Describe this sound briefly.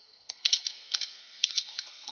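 Computer mouse and keyboard clicks.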